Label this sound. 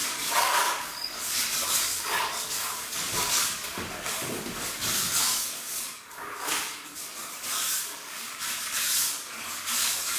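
trowel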